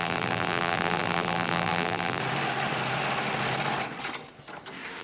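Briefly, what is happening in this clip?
Heavy-duty cylinder-bed programmable pattern sewing machine running at high speed, stitching a box-and-cross pattern through thick polypropylene webbing for a big-bag handle loop.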